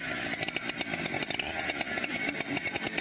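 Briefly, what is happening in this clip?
Husqvarna chainsaw's two-stroke engine running continuously, its pitch rising and falling again and again as the throttle is worked.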